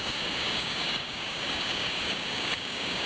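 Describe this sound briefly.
Whitewater rapids rushing over rocks and ledges: a loud, steady wash of water noise, with a few brief shifts in level.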